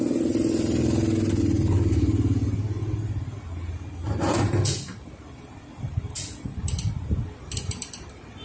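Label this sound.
vehicle; copier part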